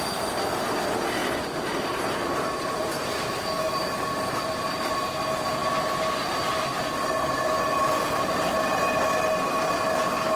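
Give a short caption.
Shay geared steam locomotives running past, with a steady high tone over the noise of the engines and wheels.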